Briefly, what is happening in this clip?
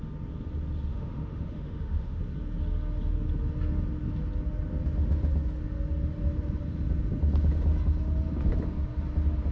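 Garaventa six-seater chairlift running during a ride.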